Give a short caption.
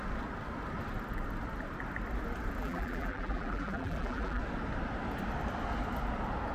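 Steady city street noise with passing cars, heard from a bicycle in motion, over a constant low rumble of wind on the microphone.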